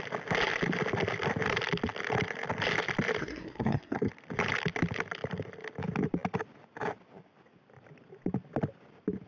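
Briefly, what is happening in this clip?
Recorded underwater at the steel nozzle of a Golden Sniffer Model 625 HD P hand suction dredge: gravel and small rocks clatter and knock against the nozzle as they are sucked in, over a rush of water.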